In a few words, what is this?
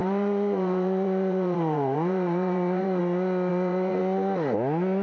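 chainsaw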